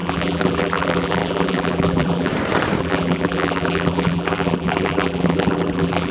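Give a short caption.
Fireworks and firecrackers going off all over a city at once: a dense, unbroken crackle of overlapping bangs and pops, near and far.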